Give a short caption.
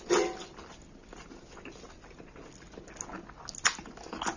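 Close-miked eating.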